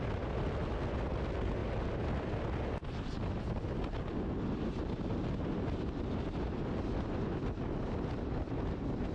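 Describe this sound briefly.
Steady wind rush on the microphone of a motorcycle riding at speed, with the vehicle's running and road noise underneath.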